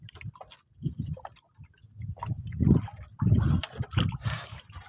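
Sea water sloshing and slapping against the hull of a small outrigger boat in irregular surges.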